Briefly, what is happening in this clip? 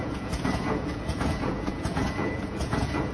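Vertical form-fill-seal powder packing machine with an auger filler running, cycling steadily through forming, filling and sealing pouches: a continuous clatter of clicks and knocks, with a high whine that keeps starting and stopping.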